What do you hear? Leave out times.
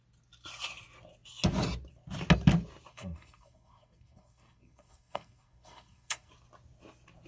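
Close-miked chewing and wet mouth sounds of a person eating, with loud bites and smacks coming in separate bursts and quieter crackly chewing between them, over a faint steady low hum.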